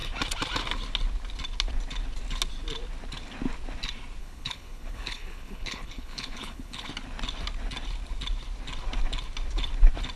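Scattered, irregular sharp clicks and pops of airsoft guns firing around the field, over a low wind rumble on the microphone.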